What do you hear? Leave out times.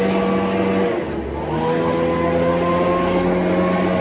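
Leaf blower engine running at high throttle.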